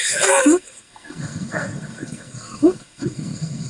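Breathy laughter: a loud burst of laughing breath right at the start, then quiet, with one short faint laugh about three seconds in.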